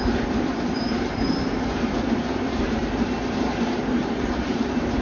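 Steady hum and rumble of a heavy-duty tailoring sewing machine's electric motor running.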